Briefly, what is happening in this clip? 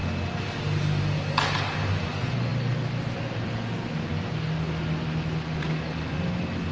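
Steady low hum of an indoor hall's ventilation, with a few sharp smacks of a baseball striking a glove or bat during infield drills.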